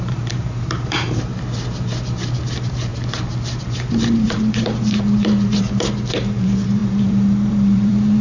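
Small pentalobe screwdriver taking out the two bottom screws of an iPhone X: light, irregular metal clicks and ticks of the tip in the screw heads and of fingers handling the phone. A low steady hum comes in about three and a half seconds in.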